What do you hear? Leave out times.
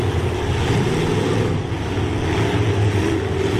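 Engines of several full-size cars racing in a pack, their pitch rising and falling over and over as they accelerate and ease off through the turns.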